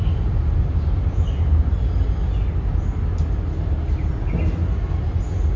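Steady low rumble of background noise, with faint short bird chirps every second or so.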